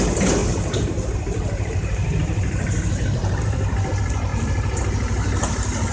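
Street traffic: the steady rumble of passing cars and motorbikes running. There is a brief knock at the very start.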